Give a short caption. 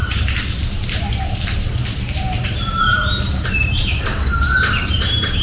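Birds calling in the open.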